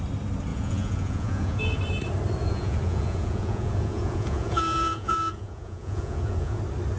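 Steady low rumble of a diesel truck's engine and tyres heard inside the moving cab. About one and a half seconds in there is a short, faint horn toot, and about four and a half seconds in two quick, loud horn blasts, one right after the other.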